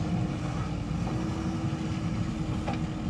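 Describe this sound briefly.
JCB 3DX backhoe loader's diesel engine running steadily under load as the backhoe digs and swings soil into a dump truck, its pitch rising and falling a little with the hydraulic work.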